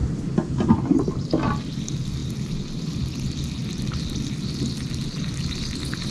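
A slow-cooker lid handled and lifted with a few light knocks, then the roast's cooking liquid bubbling steadily at a simmer inside the crock pot.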